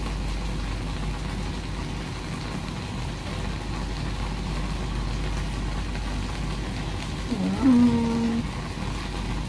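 Whole shrimp frying in cooking oil in a frying pan, a steady sizzle. About seven and a half seconds in, a brief hummed voice sound, rising then held for about a second.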